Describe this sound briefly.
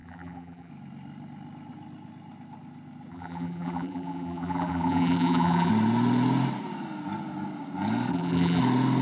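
Nissan Patrol GR 4x4's engine running low.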